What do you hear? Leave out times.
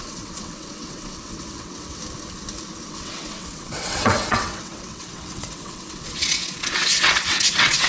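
Kitchen prep in a stainless steel bowl: a few scattered knocks and scrapes.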